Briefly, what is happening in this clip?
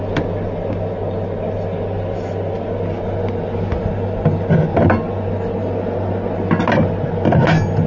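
Handling noise: several clusters of short knocks and clicks.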